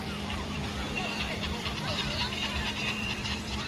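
Many beachgoers talking and shouting at once, voices overlapping at a distance, over a steady low hum.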